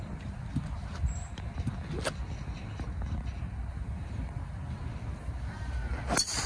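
A golf driver striking a teed ball: one sharp crack about six and a half seconds in, over faint low background noise.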